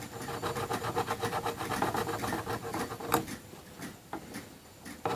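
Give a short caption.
Cotton pad soaked in rubbing alcohol scrubbing back and forth along the cutting-strip channel of a Silhouette cutting machine, working off the old strip's adhesive residue.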